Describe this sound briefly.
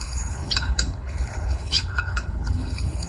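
Straight razor blade drawn edge-trailing across a wet 12,000-grit whetstone in repeated finishing strokes.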